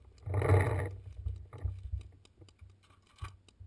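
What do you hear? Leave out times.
Rustling and rubbing noise on a moving camera's microphone, with a steady low rumble, faint scattered clicks and three louder bursts.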